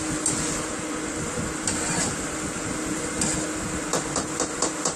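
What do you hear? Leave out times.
Black plastic spatula stirring vegetables in a nonstick wok.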